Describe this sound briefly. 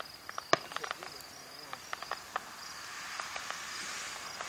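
Crickets chirping in a steady, high, pulsing trill, with scattered sharp clicks and pops.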